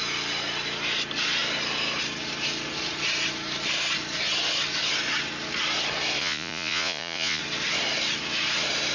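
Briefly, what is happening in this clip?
Cordless drill with a scrub brush attachment whirring as it agitates shampoo into car carpet and cloth seat upholstery.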